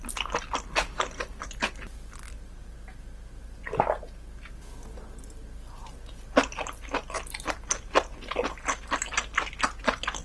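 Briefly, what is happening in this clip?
Close-miked eating sounds of raw herring sashimi being chewed.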